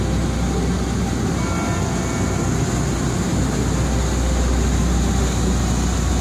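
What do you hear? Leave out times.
Inland motor barge passing close by.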